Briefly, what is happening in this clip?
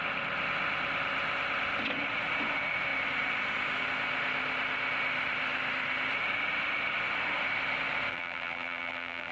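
John Deere 2840 tractor's six-cylinder diesel engine running steadily while the tractor drives and works its front loader.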